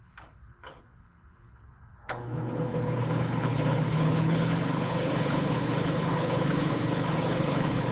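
Craftsman/Atlas 12-inch lathe switched on about two seconds in, after two faint clicks. Its motor and spindle then run with a steady hum, the spindle's Timken tapered roller bearings freshly preloaded and lubed and running smoothly.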